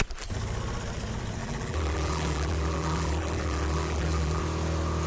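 Outboard motor on a small boat running under way, a steady engine hum that settles and strengthens about one and a half seconds in.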